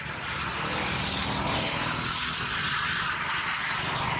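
A distant engine drone that swells over about two seconds and then slowly fades.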